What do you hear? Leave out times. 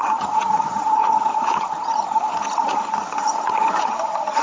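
Sailing yacht under way: a steady rush of water along the hull and wind, with a few sharp knocks of gear and crew on deck.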